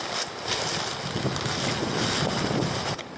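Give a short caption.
Handling of camping gear: nylon rustling, a plastic packet crinkling as it is opened, and a small trowel scraping into soil, with many scattered sharp clicks and knocks.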